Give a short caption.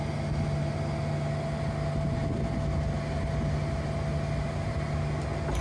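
Cat mini excavator's diesel engine running with a steady hydraulic whine that shifts pitch as the arm works.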